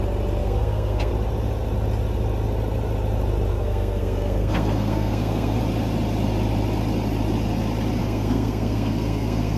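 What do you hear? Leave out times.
Diesel engine of a JCB 3DX backhoe loader running steadily as it works.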